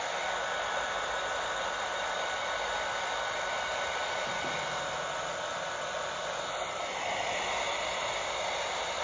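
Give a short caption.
Handheld hair dryer blowing steadily, rising and falling slightly in loudness.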